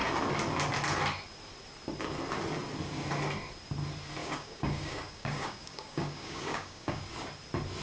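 Plastic caulk tube rubbed along a textured drywall ceiling seam, smoothing fresh caulk into the corner. Two longer scraping strokes, then a string of about six short strokes that each start sharply.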